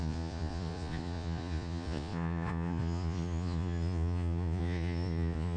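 A motor yacht's engines running steadily at idle as it is manoeuvred into a berth, with a short burst from its bow thruster about two seconds in.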